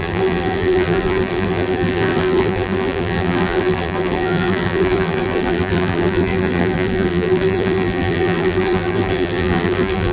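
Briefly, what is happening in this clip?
Freight train cars rolling steadily past at track side, a continuous rumble with light clicking from the wheels and a steady ringing tone held throughout.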